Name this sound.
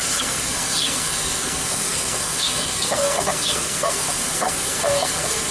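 animal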